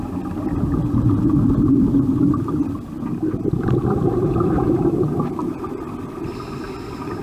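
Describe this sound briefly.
Underwater audio of scuba regulators.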